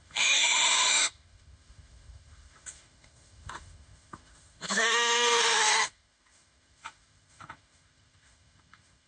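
A sheep bleating twice: a short bleat under a second long, then a longer one lasting about a second and a little lower in pitch.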